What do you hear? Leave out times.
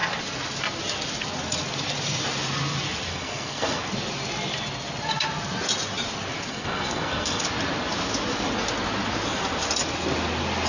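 Pork cooking in a food-stall kitchen.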